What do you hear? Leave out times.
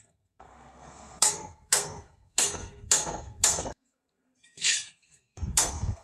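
A cordless drill runs in bursts on wood.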